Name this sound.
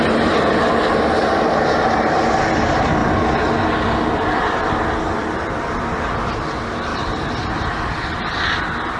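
engine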